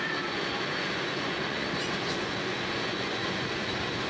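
Japan Airlines Boeing 767-300ER's jet engines running steadily at taxi power as the airliner rolls along the taxiway.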